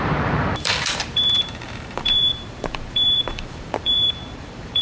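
Hospital patient monitor beeping, a short high single-tone beep about once a second, steady like a heartbeat signal. From about a second in, a few sharp clicks break through, the loudest two near the start.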